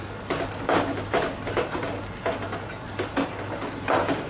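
Knitting needles clicking against each other in short, irregular sharp clicks, about one or two a second, as stitches are bound off one at a time.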